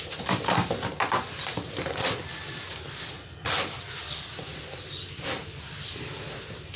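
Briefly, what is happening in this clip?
A dry sand-cement block crumbled by hand: dense crunching and crackling as it breaks apart, with grains falling onto a heap.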